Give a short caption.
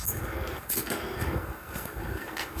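Small plastic building bricks and swing-chain pieces clicking and rattling as they are handled and pressed together.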